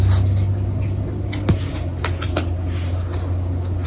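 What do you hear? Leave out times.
Thick oracle cards with a satiny finish being handled one at a time, moved from the front of the deck to the back: faint sliding with a dozen or so soft, irregular clicks of card edges. A faint steady low hum runs underneath.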